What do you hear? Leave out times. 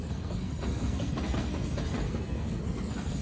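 Freight cars rolling past at close range: a steady rumble of steel wheels on rail, with rapid clickety-clack as the wheels pass over rail joints.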